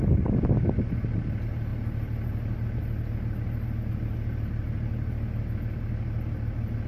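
Car driving slowly, heard from inside the car: a steady low rumble of engine and road noise.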